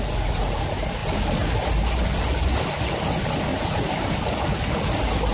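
Steady sound of running water at a koi pond, an even trickling with occasional low rumbles.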